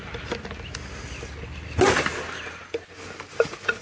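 A bat striking a plastic wiffle ball once about two seconds in, a sharp hollow crack, followed near the end by a few much fainter knocks.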